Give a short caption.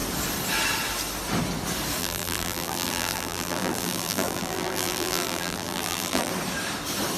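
Steady hissing din of a shop full of laser tube cutting machines running, cutting stainless steel tubes, with scattered knocks and clanks.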